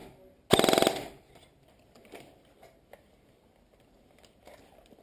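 Airsoft rifle firing a short full-auto burst about a second in, a rapid rattle of shots. Only faint clicks and shuffles follow.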